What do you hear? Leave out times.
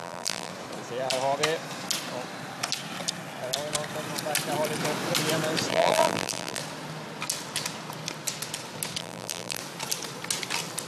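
Roller-ski pole tips striking asphalt.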